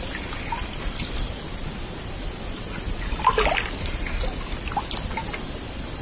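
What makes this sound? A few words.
fishing net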